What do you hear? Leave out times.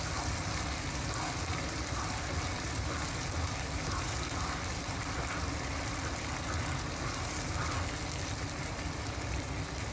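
Blended shallot, garlic and ginger paste sizzling and bubbling in a little oil in a nonstick wok, over a steady low rumble. The hiss of the frying changes brightness abruptly a few times.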